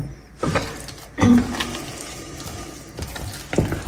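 Spatula stirring a thick, creamy quark spread in a stainless steel bowl: a few quiet, soft scrapes and squelches, the fullest about one and a half seconds in.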